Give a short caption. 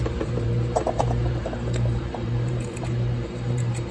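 Small clicks and taps of a slipjoint pocket knife being handled.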